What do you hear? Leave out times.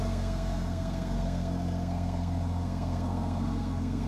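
BMW 330i (E90) inline-six running through a custom dual exhaust: a steady idle while the car rolls out.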